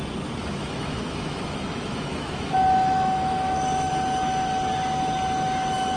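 Steady low rumble of an E5 series Shinkansen train standing at the platform. About two and a half seconds in, a steady high tone starts suddenly and holds.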